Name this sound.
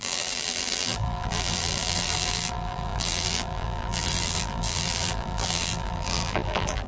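airbrush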